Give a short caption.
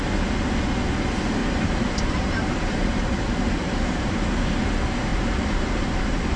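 Steady tyre and engine noise heard inside the cab of a Chevrolet Silverado pickup truck as it drives.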